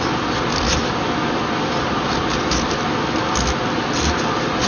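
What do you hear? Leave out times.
Chef's knife slicing through a head of cabbage onto a plastic cutting board: a series of short cuts at an irregular pace, over a steady background hum.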